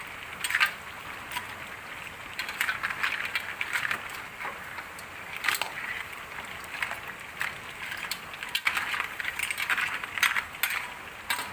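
Crabs stir-frying in sauce in a wok: a steady sizzle, with repeated scrapes and clatters of a metal spatula against the wok and the crab shells as they are tossed.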